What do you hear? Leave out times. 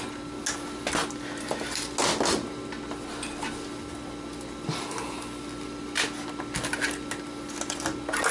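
Wire snips cutting through wires, with plastic parts clicking and knocking as they are handled.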